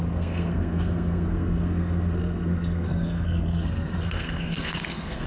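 Steady low mechanical hum, with a bird giving a short run of rapid high chirping notes about three seconds in and a few faint clicks after it.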